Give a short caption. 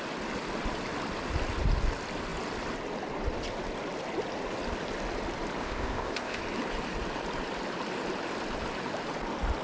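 Creek water rushing steadily over rocks.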